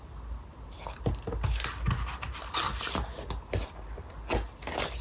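A pack of rub-on transfer sheets being handled: soft, irregular rustling and crinkling of the packaging and sheets, starting about half a second in.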